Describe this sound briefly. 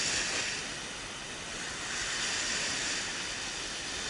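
Surf breaking and washing up a sandy beach: a steady hiss of water.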